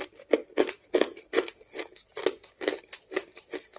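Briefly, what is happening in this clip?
Shaved ice being bitten and chewed up close: packed, icy crystals crunching in quick rapid crackles.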